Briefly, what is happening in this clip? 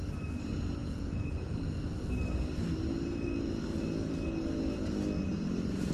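Motorcycle engine running.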